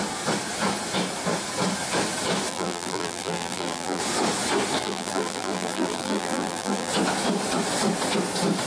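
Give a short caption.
GWR 4500 class 2-6-2 prairie tank steam locomotive working a train.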